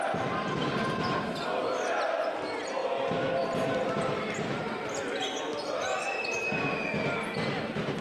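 Basketball dribbled on a hardwood court during live play, with short high sneaker squeaks and voices, in a large hall.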